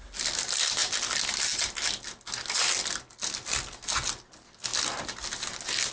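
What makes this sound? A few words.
foil wrapper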